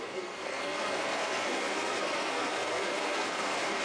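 Super 8 film projector running: a steady whirring hiss that swells about a second in and then holds level.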